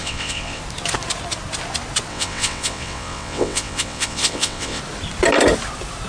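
Light, sharp clicks, about three or four a second, as a knife cuts and trims a pale green plant stalk. A louder thump comes a little before the end.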